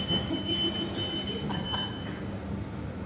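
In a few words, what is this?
machinery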